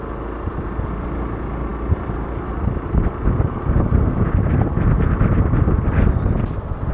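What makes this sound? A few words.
motorcycle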